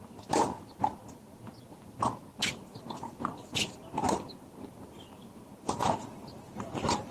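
Tennis ball struck by rackets and bouncing on a hard court during a rally: a string of sharp pops at irregular intervals, the loudest about half a second in.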